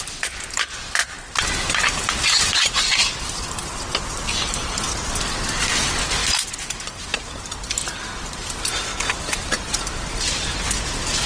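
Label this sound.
hatchet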